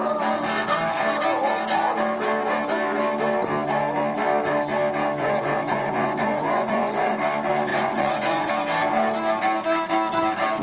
June 2012 Street performer on water front.
17 June 2012, ~18:00